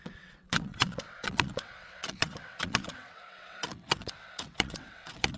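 Cordless gas-powered framing nailer firing framing nails into lumber, a rapid run of about eighteen sharp shots in quick bursts of two to four.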